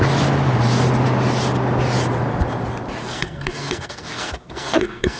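A steady low hum over background noise that dies away just past the middle, followed by sharp ringing taps in two quick runs of three.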